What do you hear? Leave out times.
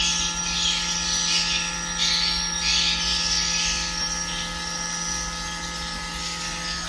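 Swiftlet-attraction calls played through a swiftlet farm's amplifiers and speakers: high chirping twitters that come and go in bursts, heard over a steady hum from a fan the owner finds too noisy.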